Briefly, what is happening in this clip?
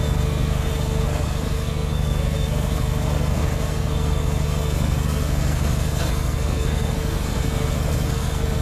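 Shotcrete spraying rig running steadily as it sprays concrete: a constant low engine drone with a steady hiss above it.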